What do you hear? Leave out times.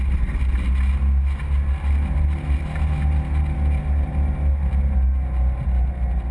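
Mitsubishi Pajero 4x4 driving hard over desert sand: a loud, continuous low rumble of engine and running gear.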